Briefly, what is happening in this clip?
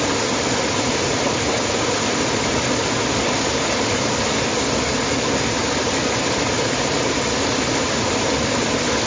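Small waterfall with water pouring over rock ledges into a pool: steady, loud rushing water.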